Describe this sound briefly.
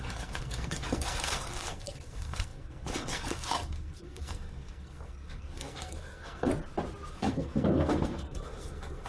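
Plastic wrapping being torn open and crinkled by hand while opening sealed boxes of football trading cards: repeated short rips and rustles.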